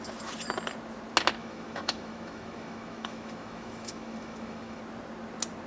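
Small steel engine parts clicking and clinking as the countershaft sprocket is fitted on the transmission shaft and its lock washer handled: a short cluster of clicks about half a second in, the loudest pair about a second in, then a few scattered single clicks.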